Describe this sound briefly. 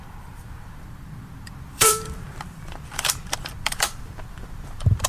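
Hatsan Gladius bullpup PCP air rifle.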